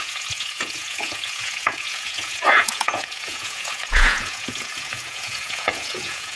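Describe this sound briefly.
Chopped garlic and onion sizzling in hot oil in a frying pan while a spatula stirs and scrapes them around.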